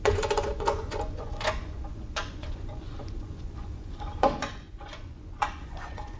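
Metal clicks and clanks from hands working the top wheel and abrasive belt of a Burr King belt grinder: a quick run of ringing clanks near the start, then single knocks spaced through the rest, over a steady low hum.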